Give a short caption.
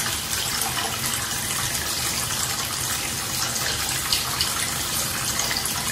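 Tap running a steady stream of water into a white wash basin and swirling down the open drain: a faint, even splashing hiss with small scattered ticks.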